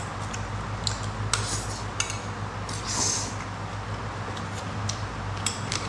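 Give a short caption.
Eating at the table: chopsticks clicking and scraping against a plate and bowl in many small, irregular clicks, with the chewing of noodles and lettuce.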